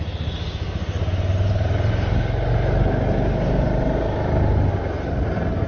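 Motor scooter engine running steadily as it rides through a shallow flooded stretch of road and on. It gets a little louder about a second in.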